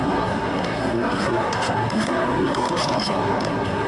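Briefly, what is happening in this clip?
Small metallic clicks and scrapes of a threaded stainless-steel watch case back being unscrewed by hand and lifted off.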